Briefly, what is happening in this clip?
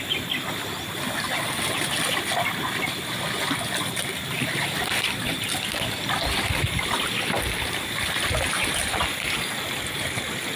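Irregular splashes and sloshing of shallow muddy water as people grope by hand for fish, with short bird calls in the background.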